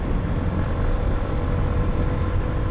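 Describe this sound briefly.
Honda CB125F's single-cylinder 125 cc engine running steadily at cruising speed, mixed with wind and road noise.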